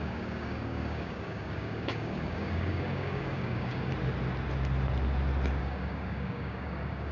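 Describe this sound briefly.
Low, steady rumble of street traffic.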